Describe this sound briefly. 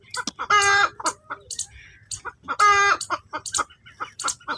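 Domestic hen clucking.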